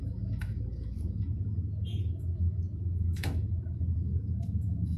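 Fingers working a motherboard's CMOS coin-cell battery loose from its holder: a few sharp clicks, the loudest about three and a half seconds in, over a steady low hum.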